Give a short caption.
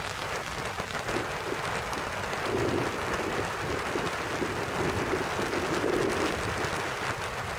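Steady rain falling on the rose bushes and garden.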